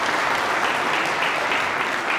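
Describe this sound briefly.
Audience applauding: many hands clapping in a steady, loud round of applause.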